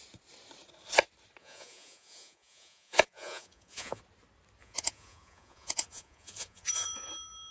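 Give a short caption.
A large knife cutting through raw potato onto a wooden cutting board, each cut ending in a sharp knock on the board, about five of them.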